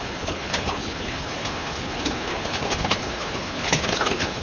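Steady rain hiss with scattered drips ticking on nearby surfaces, a little busier about four seconds in.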